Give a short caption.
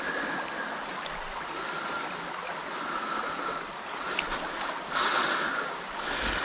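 Shallow river running over a gravel bed: a steady rush of flowing water.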